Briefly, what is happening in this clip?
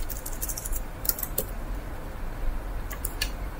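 Computer keyboard keys being typed in three short runs of keystrokes, over a faint low hum.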